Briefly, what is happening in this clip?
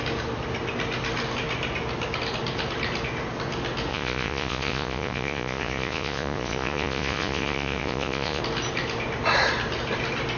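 Leather massage chair running, its motors and massage mechanism giving a steady hum with a pulsing mechanical whir.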